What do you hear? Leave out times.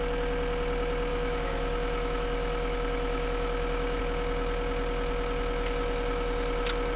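Cat 265 compact track loader's diesel engine running steadily.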